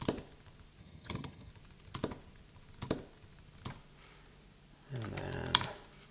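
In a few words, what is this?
keyboard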